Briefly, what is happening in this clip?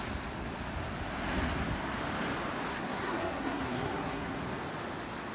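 Small sea waves surging over a rocky shore.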